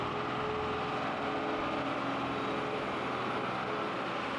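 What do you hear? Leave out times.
Dresser wheel loader's diesel engine running as the loader drives.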